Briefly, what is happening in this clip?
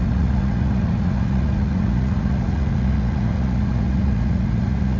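Helicopter in flight: the loud, steady drone of its engine and rotor, with a few thin, steady whining tones above it.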